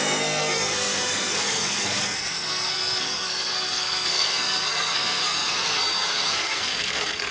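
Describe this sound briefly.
Nagawa NCG100 cordless angle grinder running at its top speed of about 7,100 rpm, its disc cutting through thin galvanized steel tube with a steady sound.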